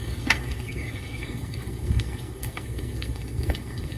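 Outdoor wind rumbling on a handheld phone microphone, with a few sharp clicks and a brief high call about half a second in.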